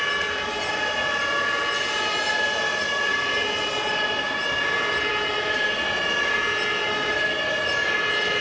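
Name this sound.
siren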